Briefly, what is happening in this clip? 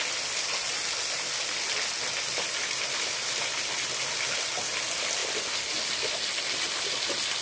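Thin waterfall: many slender streams of water falling from a rock ledge and splashing into a shallow pool, a steady, even hiss full of small splashes.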